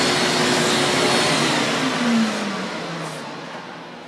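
Random orbital sander with its dust-extraction hose winding down after being switched off: a fading whir whose pitch falls as the pad spins to a stop.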